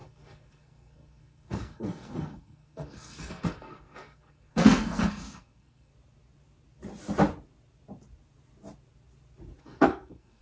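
Rummaging in a small wooden nightstand: a string of short knocks and rattles as things are handled and shifted around in it, the loudest about five seconds in.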